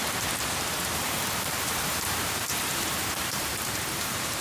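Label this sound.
rain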